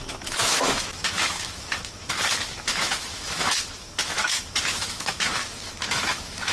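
A broom sweeping dry leaves, twigs and dirt across bare forest ground in quick, scratchy strokes, about two or three a second.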